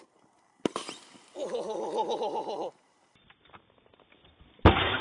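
A brand-new 4-cell 14.8 V, 5200 mAh lithium polymer battery bursting inside a fireproof LiPo safe bag: a sudden loud bang near the end, a second sharp crack about half a second later, then a rushing hiss as it vents.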